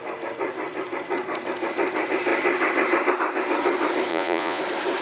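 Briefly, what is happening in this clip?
G-gauge model steam train running past at rail level: a steady mechanical whirring with fast, rhythmic clicking of wheels and running gear on the track, growing louder as it comes close.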